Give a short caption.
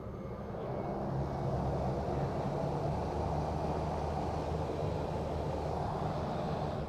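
Cessna Caravan amphibian's PT6A turboprop engine and propeller running steadily at low power while taxiing on water, heard from inside the cockpit.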